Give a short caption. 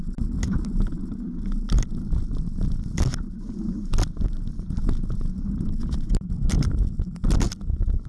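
Specialized Stumpjumper 6Fattie mountain bike ridden over rough, wet forest singletrack: a steady low rumble of tyres and wind, with frequent sharp clicks, rattles and knocks from the bike jolting over rocks and roots.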